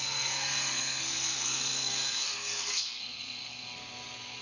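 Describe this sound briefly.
SawStop table saw starting up and running with a steady hum.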